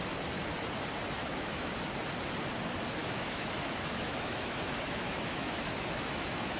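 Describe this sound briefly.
Flood-swollen river rushing through a narrow rock gorge: a loud, steady rush of whitewater rapids.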